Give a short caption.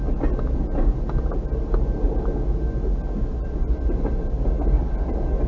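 Double-stack container train cars rolling past on steel rails: a continuous low rumble of wheels on track, with scattered short clicks.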